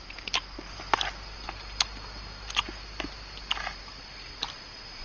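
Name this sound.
spoon and plate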